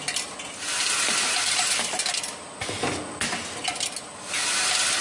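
Metal screws rattling and clinking as a screw-orienting packaging machine feeds them. The dense rattling comes in stretches a second or two long with quieter gaps of scattered clicks between.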